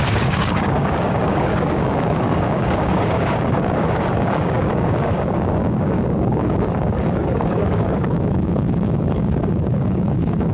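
Wind buffeting the camera's built-in microphone: a steady, loud low rumble with a hiss above it, the hiss thinning about halfway through.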